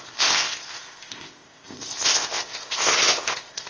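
Foil party balloons and a thin plastic bag crinkling as they are folded and handled, in several short bursts with a brief lull about one and a half seconds in.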